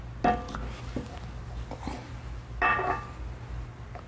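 Two metallic clinks, each with a brief ring, about half a second in and near three seconds in: a metal packing tool contacting the valve bonnet as die-formed packing rings are pressed down into the packing chamber.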